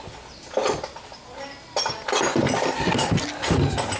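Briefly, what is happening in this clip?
A screwdriver prying and scraping at an old electric fan motor, with irregular metal clinks and knocks as a rusty metal disc is worked off the motor and set down on a wooden bench.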